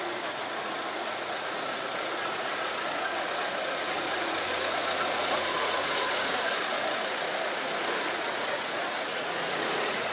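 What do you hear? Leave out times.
Busy city street traffic: car engines running close by amid the chatter of passing pedestrians.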